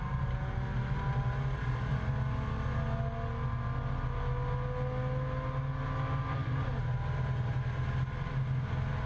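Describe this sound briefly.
Volvo 855 race car's inline five-cylinder engine running hard under load inside the stripped cabin.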